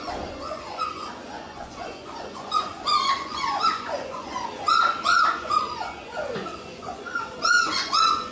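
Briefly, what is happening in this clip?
Four-week-old Labrador retriever puppies whining and yipping: many short, overlapping high squeals.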